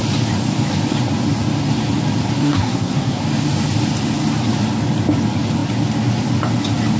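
Thick glutinous rice flour batter being stirred in a stainless steel bowl: a continuous wet churning with a few sharp clinks of the utensil against the metal, over a steady low hum.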